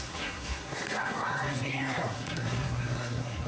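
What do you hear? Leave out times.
A voice calling out from a distance.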